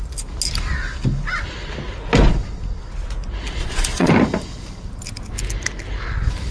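A pickup truck door shutting with one heavy thunk about two and a half seconds in, then two louder harsh bursts about two and three seconds later, amid light clinking of small metal lock parts and keys being handled.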